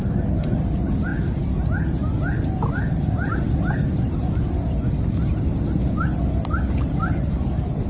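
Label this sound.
baby monkey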